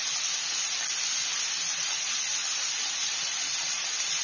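Turmeric-coated lote fish (Bombay duck) pieces sizzling in oil in a kadai, being lightly fried: a steady, even, high hiss.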